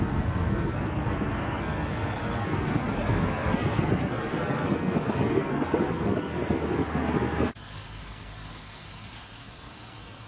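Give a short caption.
Outdoor street ambience.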